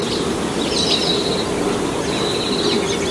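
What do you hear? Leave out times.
Birds calling in a morning chorus.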